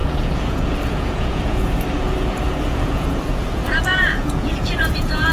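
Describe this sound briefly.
A car driving at expressway speed: steady low tyre and road rumble with engine noise, broken by a few brief knocks.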